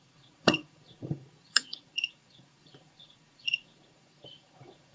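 A handful of faint, sharp clicks and snaps, spread out, from a spot welder's probes pressed onto nickel strip on an 18650 cell as it is welded.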